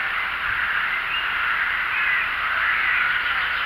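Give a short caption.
Birds chirping and calling in a steady chorus.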